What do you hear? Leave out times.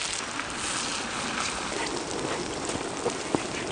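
Marinated boneless mutton frying in a big kadai of hot sesame oil, with a loud, steady sizzle and bubbling.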